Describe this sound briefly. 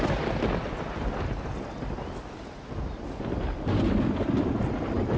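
Thunder.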